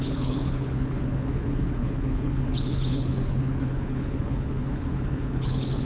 stereo okm aufnahme morgens, lüftung und taubenflug
soundmap nrw: social ambiences/ listen to the people - in & outdoor nearfield recording